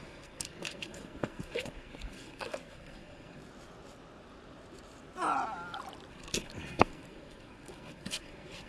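Steady rush of flowing river water under scattered clicks and knocks of footsteps in sandals on streamside rocks. A brief louder rasp about five seconds in, and a sharp click shortly after that is the loudest moment.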